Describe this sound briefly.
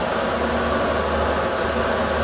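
Irish Rail 2700 Class 'Arrow' diesel railcars running past at close range: a steady low diesel engine drone with wheel-on-rail noise.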